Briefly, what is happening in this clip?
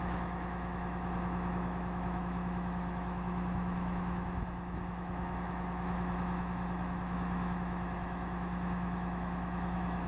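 Crane's engine running steadily with a low hum while the crane holds the lifted church turret on its cables.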